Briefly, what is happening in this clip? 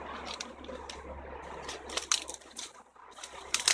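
A honey bee swarm buzzing steadily.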